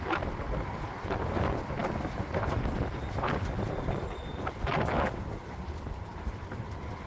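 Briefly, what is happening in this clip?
A road tourist land train running, heard from aboard an open carriage: a steady rumble with wind on the microphone and a few short rattling knocks from the carriages.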